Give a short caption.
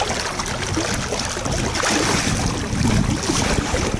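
River water splashing and sloshing as a person wades and runs through the shallows, with wind noise on the microphone.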